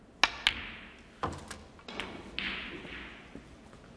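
Snooker cue tip striking the cue ball with a sharp click, then a second click as it hits an object ball, followed by a dull knock and further clicks as the balls strike each other and the cushions. A brief soft hiss trails off near the end.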